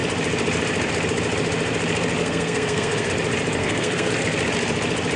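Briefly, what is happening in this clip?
Hyundai 220LC crawler excavator's diesel engine running steadily while the bucket digs soil for a drain.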